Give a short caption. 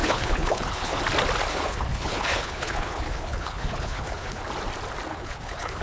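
Ultrasonic dental scaler running with its water spray, removing tartar from the lower front teeth.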